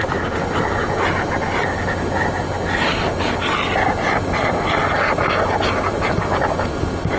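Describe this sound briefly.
Breathy, panting-like noise close to the microphone over a steady hum and hiss, with a few sharp clicks spread through it.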